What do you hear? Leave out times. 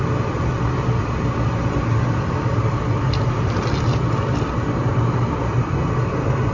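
A pot of noodles at a rolling boil, the water bubbling and foaming with a steady low rumble.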